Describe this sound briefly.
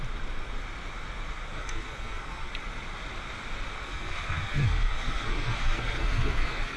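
Whitewater rushing and splashing through a river rapid around a small boat, with low gusts of wind buffeting the microphone now and then.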